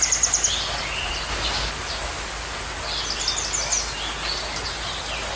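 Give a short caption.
Birds calling over a steady outdoor hiss.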